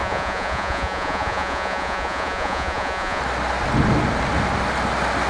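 Steady rain falling, an even hiss on the wet car park and its corrugated metal carport roofs. A few short, low thuds come through in the second half.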